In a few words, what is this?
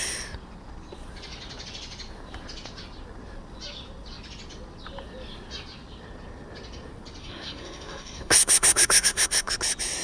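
bird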